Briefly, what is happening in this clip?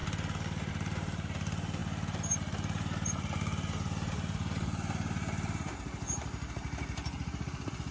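Small engine of a walk-behind rice transplanter running steadily as the machine plants seedlings in a flooded paddy.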